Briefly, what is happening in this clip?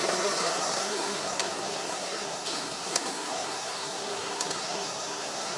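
Steady traffic and engine noise heard from inside a car creeping forward and stopping in city traffic.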